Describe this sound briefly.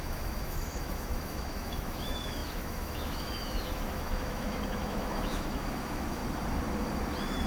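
Tropical forest ambience.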